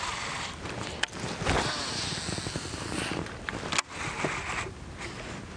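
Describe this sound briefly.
Wind buffeting the microphone as a loud, steady rushing noise.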